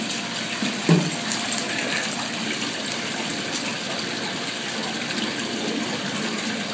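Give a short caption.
Swimming pool water splashing and lapping as a man wades through it and lifts a dog out onto the edge, over a steady wash of running water.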